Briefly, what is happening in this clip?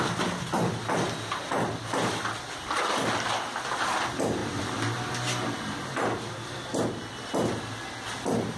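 Hammer blows on a chisel cutting into a brick wall for electrical wiring.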